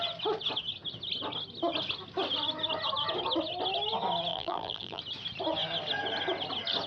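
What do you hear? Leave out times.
A brood of two-week-old heera aseel chicks peeping continuously while a mother hen clucks among them.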